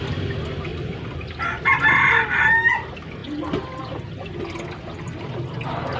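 A rooster crows once, starting nearly two seconds in and lasting just over a second, over water trickling steadily into the fish tank.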